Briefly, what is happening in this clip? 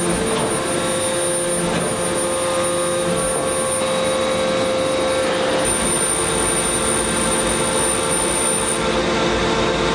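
Four-hammer radial forging machine running as it forges a hot titanium bar: a steady, dense mechanical noise with a steady hum.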